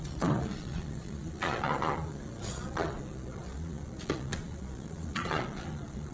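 Kitchen knife knocking and scraping against bone and a cutting board as a bone-in rib roast is carved, a handful of short sharp clacks over a steady low rumble.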